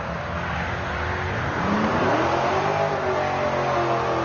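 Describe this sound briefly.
Drag cars, a Ford FPV BF GT V8 and a turbocharged inline-six EB Fairmont, launching hard off the line and accelerating down the strip, engine pitch climbing steadily through the gears.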